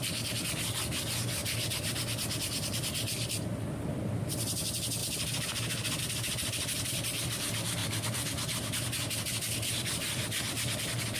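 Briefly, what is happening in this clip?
Wire brush scrubbing a wet, burned wooden board with rapid scratchy back-and-forth strokes, scouring the carbon out of Lichtenberg burn channels.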